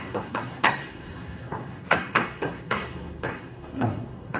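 Chalk writing on a blackboard: about a dozen short, irregular taps and scratches of the chalk stick against the slate.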